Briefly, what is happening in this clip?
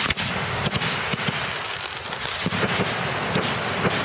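Consumer firework finale of missile bases and cakes firing together.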